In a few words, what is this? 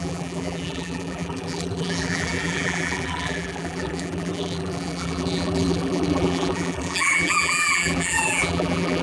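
rooster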